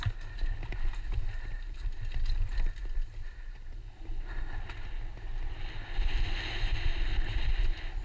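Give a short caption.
Downhill mountain bike descending a rough dirt trail, heard from a camera on the rider.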